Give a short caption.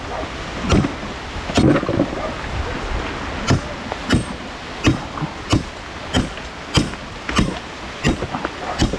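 Hammer blows on a locked metal chain, about twenty sharp ringing strikes.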